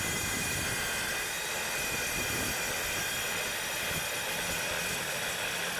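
Evolution EVOSAW180HD metal-cutting circular saw running at full speed through 3/8-inch steel plate during a long rip cut: a steady, high-pitched, screeching blade-in-steel sound that holds an even level throughout.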